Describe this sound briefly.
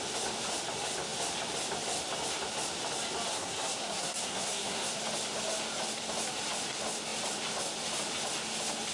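An 800 hp triple-expansion steam engine running steadily at close range, its cranks and rods turning with a fast, even rhythmic clatter.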